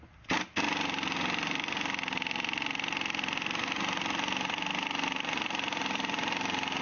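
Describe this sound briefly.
Pneumatic impact wrench hammering steadily on the forcing screw of a pulley puller, drawing the pulley off a power steering pump shaft.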